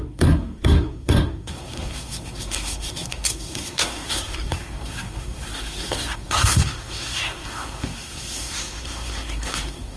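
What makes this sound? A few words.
metal strikes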